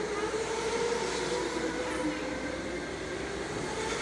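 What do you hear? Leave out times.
Electric go-karts whining as they drive past on an indoor track.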